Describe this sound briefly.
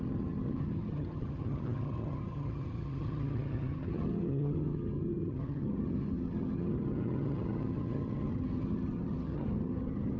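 2021 Polaris Sportsman 850 ATV's twin-cylinder engine running as the quad is ridden along a trail, steady stretches broken by repeated rises and falls in revs as the throttle is worked.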